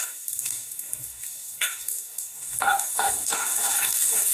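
Chopped garlic sizzling in hot oil in a nonstick kadai, with a spatula stirring it and clicking and scraping against the pan, the clicks coming more often from about three seconds in.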